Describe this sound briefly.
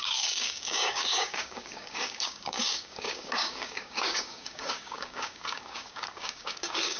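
Loud crunching and chewing of a crispy deep-fried breaded pork cutlet (cheese katsu) eaten with rice.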